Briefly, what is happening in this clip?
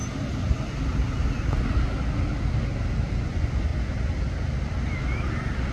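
Road traffic: a Scania Citywide LF city bus and a van driving past, giving a steady low engine and tyre rumble.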